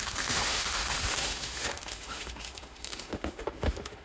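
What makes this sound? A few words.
plastic packaging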